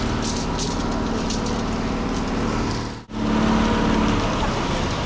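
Ready-mix concrete mixer truck's diesel engine running steadily, turning the drum while concrete discharges down the chute. The sound drops out briefly about three seconds in, then resumes with a stronger steady hum for about a second.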